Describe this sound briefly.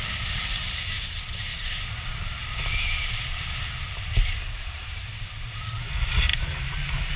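Wind buffeting the camera microphone as a tandem paraglider comes in low to land.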